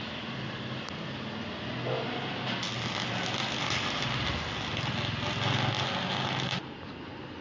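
Electric welding arc crackling as a homemade mains-powered welder, with a bottle of salt water as its current limiter, runs a bead on a piece of iron. The crackling cuts off suddenly about six and a half seconds in.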